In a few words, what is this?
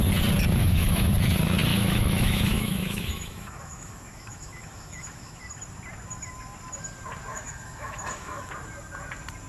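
outdoor ambience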